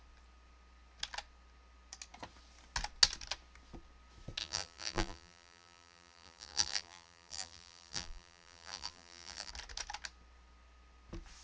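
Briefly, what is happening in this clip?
Typing on a computer keyboard: irregular bursts of keystrokes with short pauses between, over a steady low hum.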